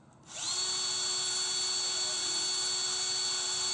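Bosch Professional cordless drill starting up about half a second in, whirring briefly up to speed, then running at a steady pitch as its bit bores through the base of an unglazed terracotta pot.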